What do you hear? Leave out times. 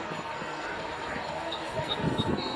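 Outdoor ambience.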